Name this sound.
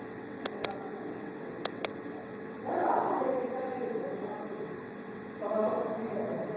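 hum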